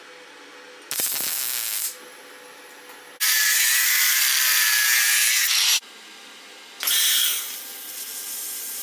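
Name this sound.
power tool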